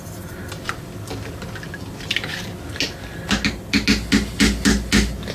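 Plastic spoon clicking against a glass bowl as powder is stirred into muddy water: a few faint ticks, then a quick run of light clicks, about six a second, in the second half.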